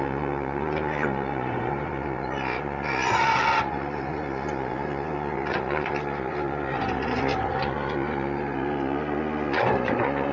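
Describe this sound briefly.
Hitachi wheeled excavator's diesel engine running steadily as the machine digs.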